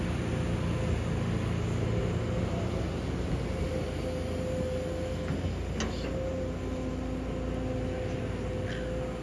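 Kobelco SK200 hydraulic excavator's diesel engine running steadily under load as its bucket digs into soil, with a steady higher whine over the low drone. A couple of short sharp clicks come through, about five and a half and eight and a half seconds in.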